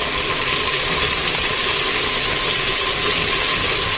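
Oxtail pieces sizzling steadily as they brown in a hot pot.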